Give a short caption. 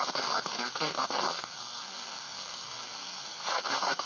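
Shortwave receiver tuned to 14.263 MHz.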